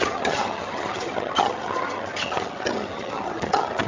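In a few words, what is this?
pickleball paddle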